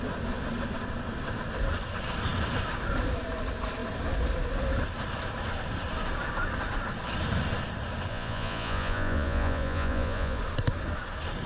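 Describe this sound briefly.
Steady rush of wind buffeting the microphone and water hissing along a windsurf board planing on the sea, with a heavy low rumble throughout.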